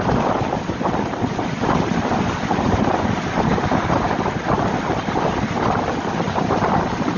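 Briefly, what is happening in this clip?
Diesel engine of an old Uerdingen railbus running, a steady low drone heard from inside the cab.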